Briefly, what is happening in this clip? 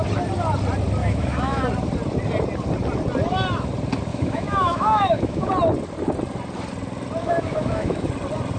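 Fishing boat's engine running steadily under crew shouting and calling to one another while fish are brailed aboard.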